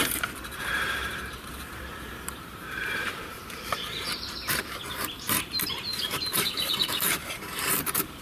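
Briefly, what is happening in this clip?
Flat woodcarving chisel pushed by hand through an old weathered board, slicing and scraping the wood. Many sharp, irregular cracks come through as fibres and chips break away.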